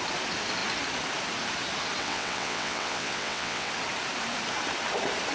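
Steady rush of running water at a swimming pool, with a brief bump near the end.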